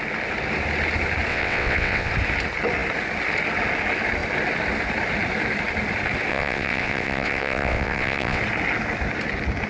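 Steady rolling noise of a bicycle ridden along a gravel canal trail: tyre hiss with a few faint clicks.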